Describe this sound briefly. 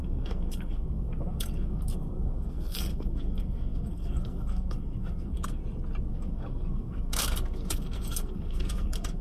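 Close-up eating of a Jack in the Box taco: crunching and chewing of the crisp fried shell, in irregular bites.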